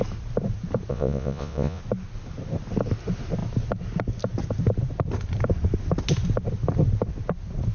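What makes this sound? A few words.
camera handling noise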